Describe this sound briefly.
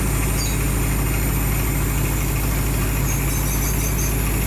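An engine running steadily at one speed, a low drone with a steady hiss over it, during TIG welding on steel pipe. A few faint, short high chirps come through now and then.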